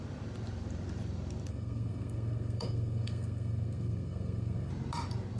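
A metal fork clicking faintly against a glass baking dish while spreading sauce over raw chicken: a few scattered taps, the loudest about five seconds in. A low steady hum runs underneath.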